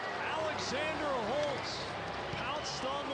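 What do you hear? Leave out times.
Ice hockey arena crowd noise just after a goal, with many scattered voices calling and shouting over a steady crowd din and the occasional brief scrape from the ice.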